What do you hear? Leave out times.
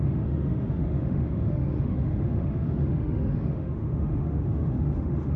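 Steady rumble of a Boeing 737-800's CFM56-7B engines and airflow heard inside the passenger cabin, unchanging.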